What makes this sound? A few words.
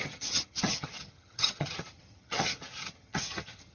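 footsteps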